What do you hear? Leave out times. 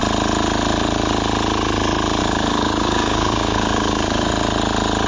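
Diesel walk-behind tractor engine running steadily, at an even level throughout.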